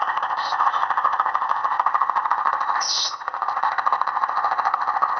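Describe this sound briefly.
Sound-fitted Bachmann Class 20 model's decoder playing the diesel locomotive's engine running, through its upgraded twin speaker, with a faint whine rising slowly in pitch as it powers up to move off.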